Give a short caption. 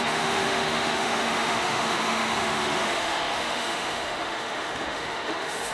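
International 7.6-litre inline-six turbo diesel of a truck running steadily at idle.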